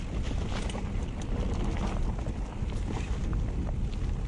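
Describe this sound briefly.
Wind rumbling on the microphone of a mountain bike riding down a dirt singletrack, with the tyres on the dirt and frequent short clicks and rattles from the bike over bumps.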